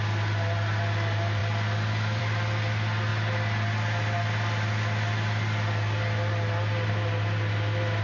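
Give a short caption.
International 1256 tractor's diesel engine working steadily under load, driving a New Holland 790 forage harvester with an 822 corn head as it chops standing corn. It makes a loud, even drone with a constant hum from the chopper, and the pitch does not change.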